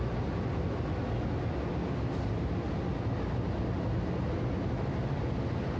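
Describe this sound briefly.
Indonesian CC 206 diesel-electric locomotives running steadily.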